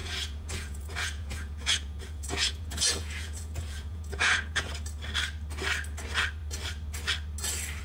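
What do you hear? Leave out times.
Silicone spatula stirring and scraping buttered graham cracker crumbs around a nonstick frying pan as they toast: faint scraping in many quick, irregular strokes, a few of them louder, over a steady low hum.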